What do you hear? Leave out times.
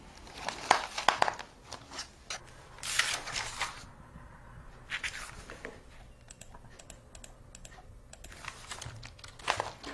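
Irregular clicks and rustling in a small room.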